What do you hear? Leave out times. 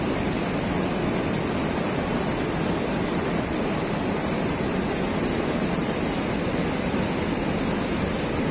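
A large, swollen, silt-laden river in spate rushing through rapids: a loud, steady wash of turbulent water.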